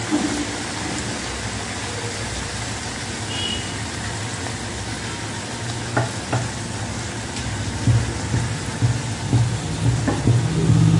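Puri deep-frying in a kadhai of hot oil: steady sizzling of the bubbling oil, with a few light clicks. A low rumble grows louder over the last few seconds.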